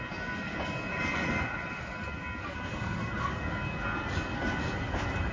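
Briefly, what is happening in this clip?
Freight train of container flat wagons rolling past at a level crossing: a steady rumble with clacks of the wheels over the rail joints, and steady high-pitched tones above it.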